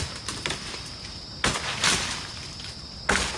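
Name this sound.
machete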